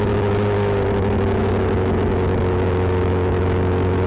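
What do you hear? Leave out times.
Compact speedcar engine running hard at high revs, heard loud from the cockpit with road and wind noise.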